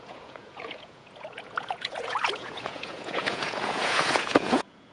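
Water splashing and sloshing in irregular bursts, building up and loudest near the end, then stopping abruptly.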